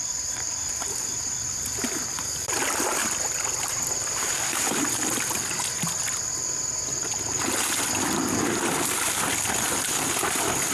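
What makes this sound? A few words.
water splashing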